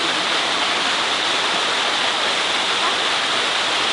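Steady rushing of running water, an even hiss with no breaks.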